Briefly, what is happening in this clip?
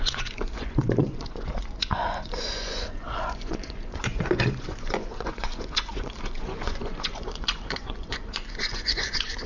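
Close-miked chewing and biting of steamed abalone, with wet mouth sounds and many sharp clicks.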